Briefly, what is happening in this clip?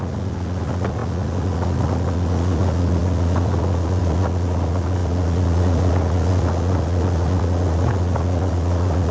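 Yamaha DY48H boat's Volvo Penta D9-575 diesel running at speed, a steady low drone under the rush of water and wind.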